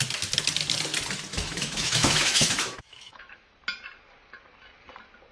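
Dishes and cutlery clattering rapidly while the dog's dinner is being prepared, stopping abruptly about two and a half seconds in; after that only a few faint, scattered clicks.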